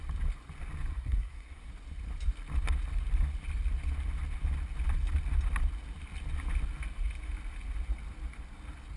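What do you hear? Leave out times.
Mountain bike rolling fast down a dirt trail: wind rumbling on the microphone with the rattle of tyres and frame over dirt and stones.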